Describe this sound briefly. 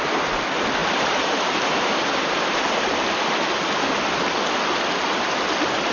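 Trout-stream riffle rushing over rocks close by: a steady, even rush of water.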